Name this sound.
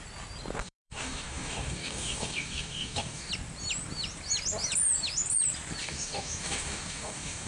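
chicken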